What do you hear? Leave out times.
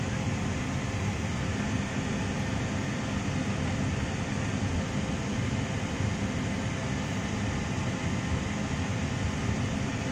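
Steady hum and rush of air in an Airbus A320 cockpit on the ground, with the APU running and its bleed air feeding the air conditioning. A few faint steady tones sit under the even noise.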